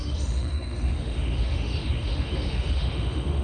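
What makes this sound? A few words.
songbird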